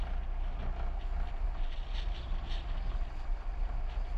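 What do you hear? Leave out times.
Heavy wind buffeting on the microphone over the steady tyre and road noise of a car driving fast down a mountain road.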